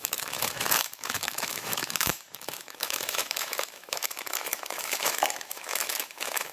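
Thin clear plastic bag crinkling as it is handled and pulled at, a dense run of irregular crackles.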